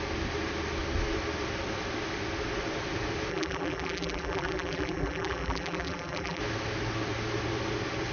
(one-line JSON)
{"title": "Byker Bridge, Newcastle upon Tyne, UK - Ouseburn River through a tube", "date": "2019-10-13 15:12:00", "description": "Walking Festival of Sound\n13 October 2019\nOuseburn River through a tube", "latitude": "54.98", "longitude": "-1.59", "altitude": "14", "timezone": "Europe/London"}